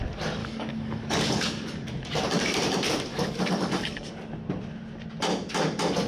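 Footsteps and gear rustling as an airsoft player moves quickly through an indoor arena, with irregular knocks and thuds. Near the end comes a quick run of sharp taps.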